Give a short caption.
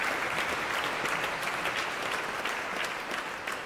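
Audience applauding steadily.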